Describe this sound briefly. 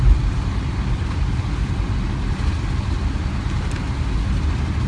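Cabin noise inside a Boeing 777 rolling on the ground: a steady low rumble from the engines and wheels.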